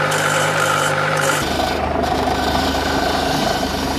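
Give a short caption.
Wood lathe motor spinning up.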